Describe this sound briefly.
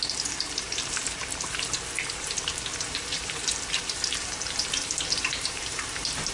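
Tempura-battered potato chops frying in hot oil.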